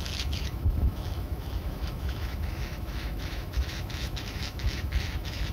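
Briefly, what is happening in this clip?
Budgerigar and peach-faced lovebird chattering softly: a stream of short high chirps and clicks.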